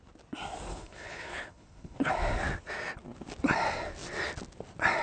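Repeated strained breaths, four in all, about a second and a half apart, as a sheet-metal mudguard panel is pressed down over a shaping sandbag with the knees to close its curve.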